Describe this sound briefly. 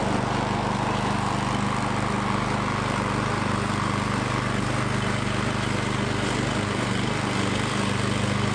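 Walk-behind rotary lawn mower's small gasoline engine running steadily at full throttle while mowing grass.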